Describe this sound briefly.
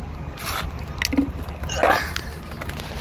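Skateboard handled and set down on concrete.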